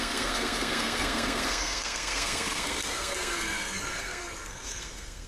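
KitchenAid stand mixer running on high, its wire whisk beating egg yolks and hot sugar syrup in a glass bowl for French buttercream. It is a steady whirring that eases off somewhat near the end.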